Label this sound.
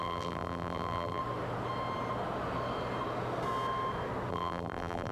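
reversing beeper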